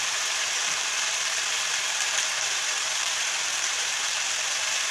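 Chicken karahi sizzling steadily in oil in a non-stick frying pan on the stove: a fine, even hiss.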